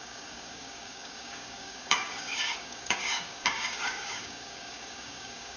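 Chopped onions frying in oil in a nonstick pan and being stirred: three short, sharp bursts of sizzling and stirring about one and a half seconds in, over a steady hum.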